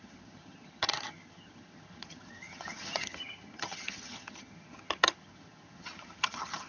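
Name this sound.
paper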